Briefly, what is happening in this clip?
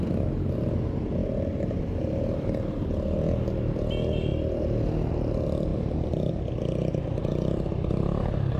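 Steady low wind rumble buffeting a GoPro's microphone as it rides along on a moving bicycle.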